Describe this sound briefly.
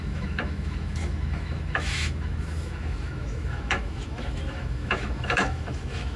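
Irregular small clicks and taps as a kitten bats at and bites a hanging rope, its claws catching on the rope and tapping the tiled floor.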